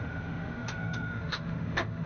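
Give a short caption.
John Deere combine running while cutting soybeans, heard from inside the cab as a steady low drone.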